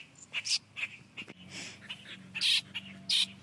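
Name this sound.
bird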